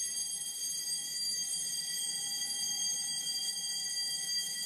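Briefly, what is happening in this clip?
Warning alarm of a ship's hydraulic watertight door sounding while the door is operated: a loud, steady, high-pitched alarm tone.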